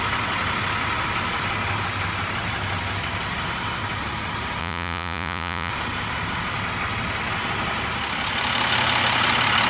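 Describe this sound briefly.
International DT466E turbo diesel engine idling steadily. It sounds louder and brighter.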